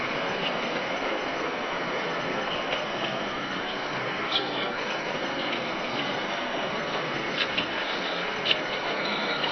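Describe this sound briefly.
Scattered short, high-pitched bird chirps over a steady rushing background noise.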